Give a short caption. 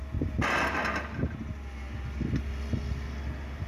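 Komatsu PC200 hydraulic excavator's diesel engine running at a steady low drone as it digs and loads earth, with repeated knocks and thumps from the bucket and arm.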